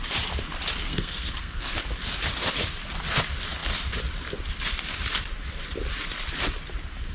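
Footsteps through dry leaf litter on the forest floor: irregular crackling steps, one or two a second, that stop about six and a half seconds in.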